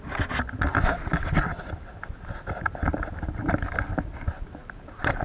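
Footsteps and the rustle and knock of gear and rifle as a person moves in a crouch, an irregular run of scuffs and clicks.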